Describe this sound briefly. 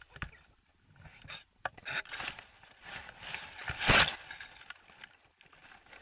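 Grass and weeds brushing and scraping against the camera as a tandem paraglider touches down and settles into the field, in irregular bursts.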